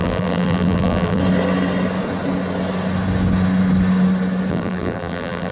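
Kubota rice combine harvester's diesel engine running at a steady hum, fading gradually as the machine moves away.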